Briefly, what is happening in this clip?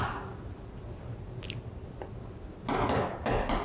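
Chalk writing on a chalkboard.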